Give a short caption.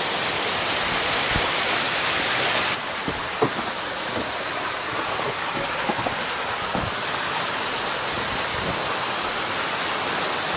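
Waterfall pouring off a rock ledge onto boulders.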